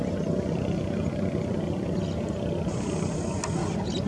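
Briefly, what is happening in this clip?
Steady low engine drone with a constant hum, as of a motor running.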